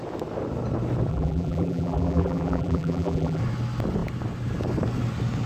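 Steady low hum of the 2015 Ford F-250's 6.2-liter gas V8 idling, with wind rumble on the microphone.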